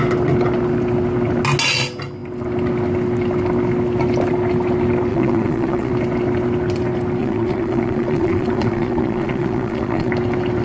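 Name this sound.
spoon in pot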